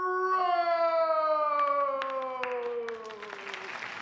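A man's long, drawn-out shout of the name "Rose", held on one note that slides slowly down in pitch for about four seconds. A few sharp claps come partway through.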